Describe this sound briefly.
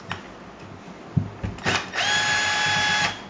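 Cordless drill/driver backing screws out of a two-stroke carburetor. A few clicks and knocks of the tool and carb being handled come first.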